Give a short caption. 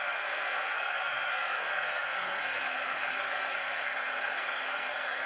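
Mustang MT1530S CNC wood lathe running, its high-speed router spindle cutting a turning wooden baluster with a steady, loud whirring hiss.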